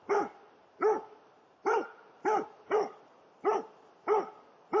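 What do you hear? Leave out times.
Young Jämthund (Swedish elkhound) barking steadily at a bull moose.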